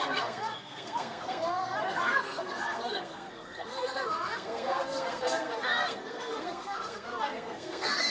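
Chatter of many children's voices at once, overlapping talk and high calls rising and falling without a break.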